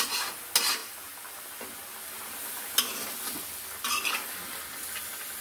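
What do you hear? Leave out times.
Chunks of ash gourd frying with a steady sizzle in a wok of hot spiced oil.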